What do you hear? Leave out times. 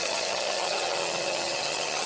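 Mollar CIDR12150U 12-volt brushed cordless impact driver backing out 8 cm screws, running in five bursts separated by short pauses.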